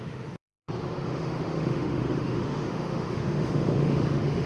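Steady road-traffic noise, a mix of passing vehicle engines and tyre hiss, which drops out completely for a moment about half a second in.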